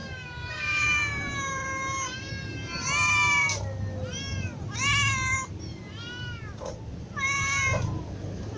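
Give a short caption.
Several hungry cats, adults and kittens, meowing over one another in a steady run of rising-and-falling calls, begging for food.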